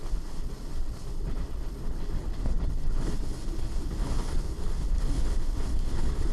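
Blizzard wind of about 120 km/h gusting against the microphone: a heavy, buffeting rumble that builds about a second in and stays loud.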